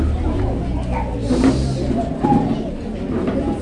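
Indistinct voices of several people talking in a hall, over a low rumble.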